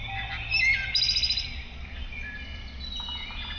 Wood Thrush Dawn Chorus May 4,2008 La Farge, Wisconsin